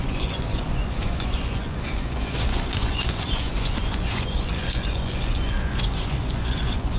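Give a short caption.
Outdoor woodland ambience with birds calling, under small clicks and rattles from a trail camera and its gear being opened and handled.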